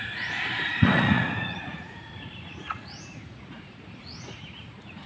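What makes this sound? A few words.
rooster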